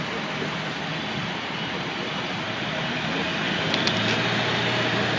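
City street traffic noise with a vehicle engine running; a low steady engine hum comes in about four seconds in, with a couple of brief clicks.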